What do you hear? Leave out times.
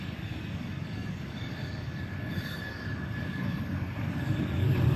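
Freight cars of a mixed manifest train rolling past, a steady rumble of steel wheels on rail.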